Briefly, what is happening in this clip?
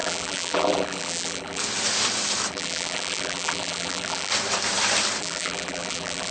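Packing material being stripped off a rifle: crinkling and rustling of foil-faced bubble insulation, cardboard and plastic wrap, with scattered sharp knocks and taps.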